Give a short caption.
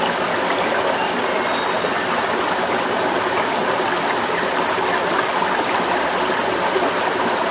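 Running water: a stream flowing with a steady, unbroken rush.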